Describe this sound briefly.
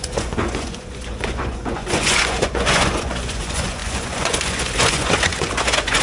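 Excavator bucket crushing and tearing apart a wooden shed: boards cracking and splintering.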